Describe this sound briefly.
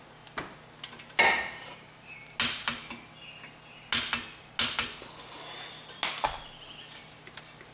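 A socket wrench ratcheting and a torque wrench clicking as the brake caliper slider bolts are tightened to torque: scattered short metallic clicks and taps.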